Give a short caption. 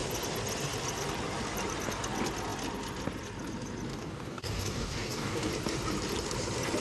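LGB G-scale model train running over garden railway track. It is a red diesel locomotive pulling its cars.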